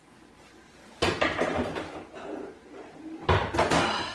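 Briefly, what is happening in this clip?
A large flat-screen TV being lifted and fitted onto a metal wall-mount bracket: a string of separate clunks, knocks and scrapes.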